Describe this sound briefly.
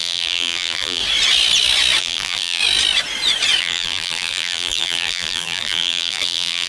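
A large flock of seabirds calling overhead: many shrill, overlapping calls, each a short falling cry, without a break.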